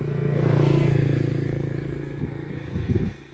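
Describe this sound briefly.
A motor vehicle passes on the road.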